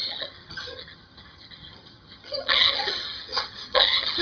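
Domestic cat meowing, several short cries starting about halfway through.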